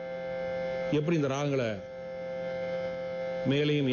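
Harmonium holding a steady drone of sustained notes, with a man's voice coming in briefly about a second in.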